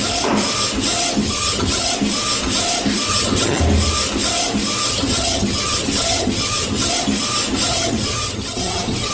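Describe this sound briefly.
A4 UV flatbed inkjet printer running a print job, its print-head carriage shuttling back and forth in a fast, even, repeating rhythm.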